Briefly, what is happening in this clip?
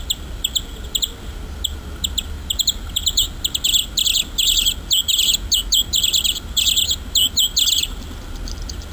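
Male bluethroat singing.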